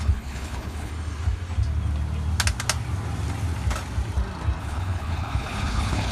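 Steady low rumble, with a few sharp metal clinks as the lids of small hopper pans are handled on the burner stand: two quick ones near the middle and one a moment later.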